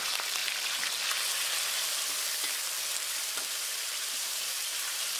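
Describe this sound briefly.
Diced raw chicken breast sizzling in hot oil and garlic in a wok, a steady frying hiss, while a metal spatula stirs it with occasional scrapes and taps against the pan.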